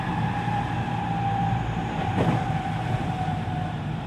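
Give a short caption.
JR West 207 series electric train heard from inside the car: the VVVF inverter and traction motor whine falls slowly in pitch as the train slows, over a steady rumble of wheels on rail.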